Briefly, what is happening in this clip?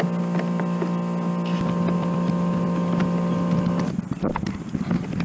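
Plastic body covers on a Honda Rancher 350 ATV being pushed and seated by hand: scattered light clicks and rattles.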